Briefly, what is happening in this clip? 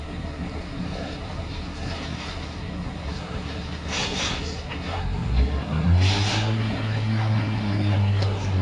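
Underfloor diesel engine of a Class 142 Pacer railbus heard from inside the carriage.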